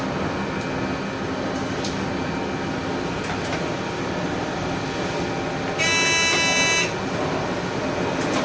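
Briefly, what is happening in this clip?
Train running, heard from the driver's cab: a steady rumble and rolling noise of wheels on rail.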